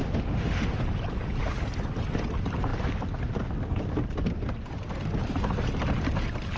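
Strong wind buffeting the microphone, with choppy waves splashing and slapping against a kayak hull.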